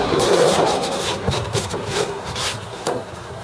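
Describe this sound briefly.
Paper towel rubbing over an aluminum boat hull, wiping excess sealant off freshly set rivet heads in quick polishing strokes.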